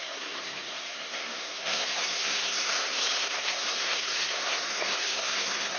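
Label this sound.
frying food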